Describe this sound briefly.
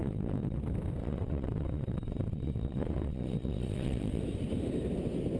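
Wind rushing over a helmet camera's microphone during parachute canopy flight: a loud, steady low rumble.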